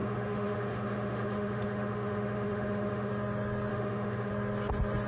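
A steady electrical hum of several even tones. Just before the end there is a single sharp knock.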